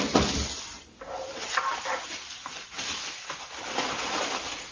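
Irregular rustling of packing paper and plastic wrap as a wrapped item is lifted out of a cardboard box and unwrapped.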